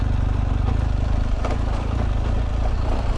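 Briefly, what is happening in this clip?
Adventure motorcycle riding along a wet clay dirt road, the engine running steadily under a dense low rumble, with a few short knocks and clatters from the rough surface.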